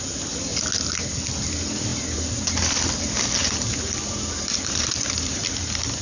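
Plastic packaging crinkling and crackling in short bursts as it is handled, about a second in, around three seconds in and again around five seconds in.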